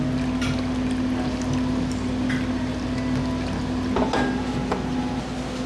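Broth pouring steadily from a metal kettle into a stone hot pot, over a constant low hum. A single sharp clink about four seconds in.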